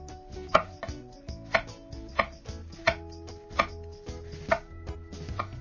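Large kitchen knife slicing through a red cabbage into thin shreds, each stroke ending in a sharp knock on a wooden cutting board, about seven at a steady, unhurried pace.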